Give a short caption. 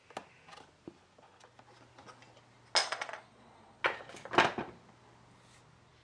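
Metal hand tools clinking and clattering on a wooden workbench as they are handled.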